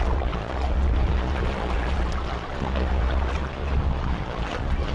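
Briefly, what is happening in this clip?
Stellar S18 G2 sea kayak being paddled on calm sea: the blades dip and splash in turn, and water laps and trickles along the hull. A low wind rumble sits on the microphone throughout.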